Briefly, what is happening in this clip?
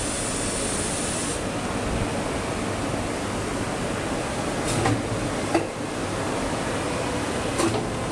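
Automatic PET cylinder lid gluing machine running: a steady mechanical noise with scattered sharp clicks and knocks.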